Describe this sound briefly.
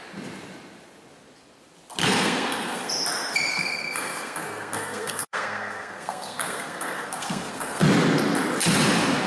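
Table tennis ball clicking off bats and the table in quick rallies.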